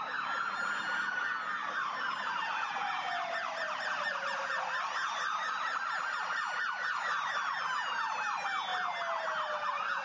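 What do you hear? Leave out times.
Police motorcycle sirens.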